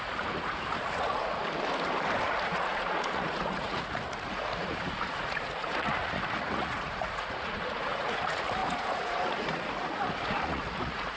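Sea kayak paddling: the paddle blades splashing and water sloshing and trickling along the hull, with small irregular splashes throughout. Wind rumbles on the microphone underneath.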